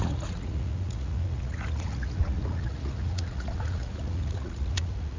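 Steady low hum of a boat's motor running. Just after the start comes a brief splash as a hooked largemouth bass is scooped up in a landing net, followed by a few sharp clicks from the net and rod.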